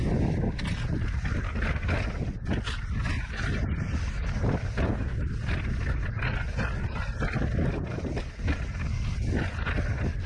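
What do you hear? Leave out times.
Wind buffeting the microphone over a mountain bike rolling down a rocky dirt trail, with frequent rattles and knocks as the bike rides over rocks and ruts.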